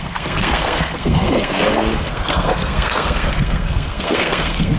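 Wind buffeting the microphone, a steady low rumble of gusts, with a few small rustles and knocks on top.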